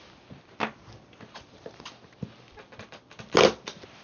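Metal latches on a hard black leather briefcase being worked open: small clicks and handling taps, then one loud sharp snap about three and a half seconds in as a latch springs open.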